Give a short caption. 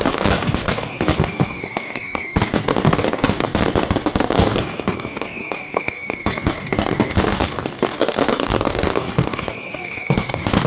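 Fireworks display going off without pause: a dense barrage of rapid bangs and crackling.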